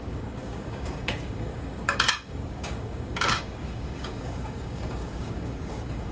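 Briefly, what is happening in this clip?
Metal kitchen shears and plates clinking and clacking as cooked king crab legs are cut up on a steel plate: about six sharp clacks spread through.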